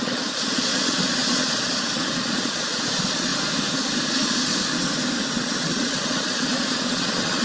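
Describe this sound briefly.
Helicopter's turbine engine running steadily on the pad: an even rush with a faint whine over it and no change in level.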